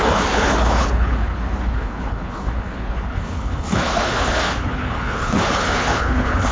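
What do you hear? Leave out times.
Handheld gas torch flame hissing as it scorches plywood.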